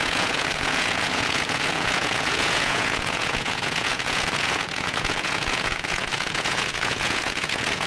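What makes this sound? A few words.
firecrackers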